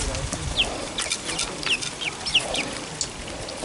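Young chickens peeping and clucking softly while they feed: a scatter of short, high chirps, some sliding down in pitch, over a faint background.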